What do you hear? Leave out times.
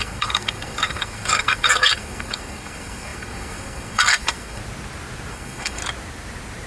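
Aluminum spacer plate and metal mounting hardware being handled and fitted: scattered sharp clinks, taps and scrapes, several with a short metallic ring.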